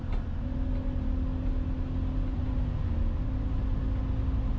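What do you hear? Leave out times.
Scania N230UD double-decker bus heard from the upper deck while under way: the five-cylinder diesel engine and drivetrain give a heavy low rumble with a humming tone that steps up and down in pitch several times as the bus changes speed. A few sharp rattles from the body and fittings come through now and then.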